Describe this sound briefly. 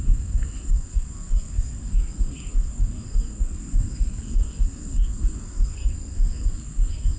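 Field insects, crickets or similar, chirring in a steady high-pitched drone.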